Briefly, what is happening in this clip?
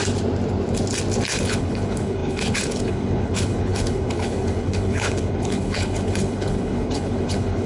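Small kitchen knife nicking and scraping at onion and shallot skins as they are peeled, making irregular sharp little clicks and snips over a steady low hum.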